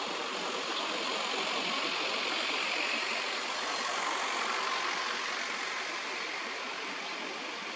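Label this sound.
road traffic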